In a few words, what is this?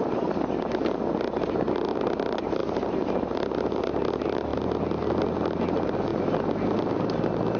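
car interior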